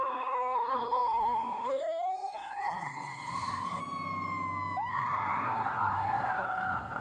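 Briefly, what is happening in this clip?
Road traffic passing.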